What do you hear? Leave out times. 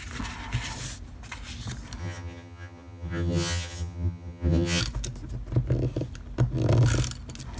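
Cardstock pieces handled and slid against each other and across a craft mat.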